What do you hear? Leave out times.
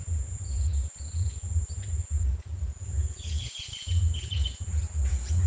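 Birds chirping now and then over gusts of wind rumbling on the microphone, with a steady thin high-pitched whine underneath.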